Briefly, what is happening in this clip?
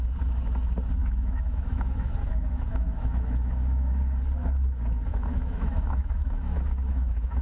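Side-by-side UTV engine running steadily under load, heard from a camera mounted on the machine as it drives along a wet, muddy trail.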